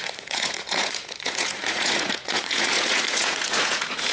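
Clear plastic bag crinkling and rustling in quick, irregular crackles as it is handled and pulled open to get a hoodie out.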